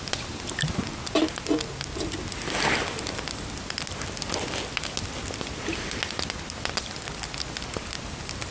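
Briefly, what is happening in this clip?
Small wood fire crackling, with irregular sharp pops and snaps scattered throughout.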